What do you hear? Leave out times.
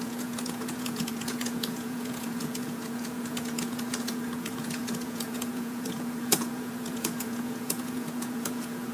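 Typing on a keyboard: a dense, irregular run of quiet key clicks with a few louder strikes, over a steady low hum.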